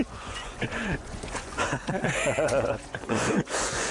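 Men laughing and exclaiming in several short bursts about a second apart, without clear words.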